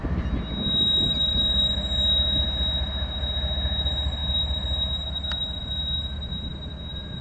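CSX freight train rolling past with a low steady rumble of engine and wheels. A high, steady wheel squeal sets in about half a second in and holds on. One sharp click comes a little past halfway.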